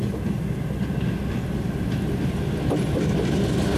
Russia, Severodvinsk - passing train
проезд поезда Северодвинск - Ненокса.
Passing trains Severodvinsk - Nenoksa. Recorded on Zoom H4n.